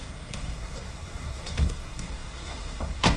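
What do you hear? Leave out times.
Scattered light clicks and taps from kittens scrambling on wicker furniture and a wooden floor.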